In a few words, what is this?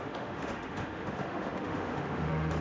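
vehicle engine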